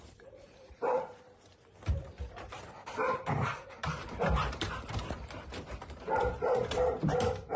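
Dogs barking: scattered single barks, then a quick run of about six barks near the end.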